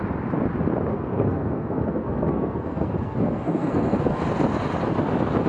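Steady wind buffeting on the microphone of a moving camera. From about three and a half seconds in, a hiss builds over it as a car comes up alongside on the right to overtake.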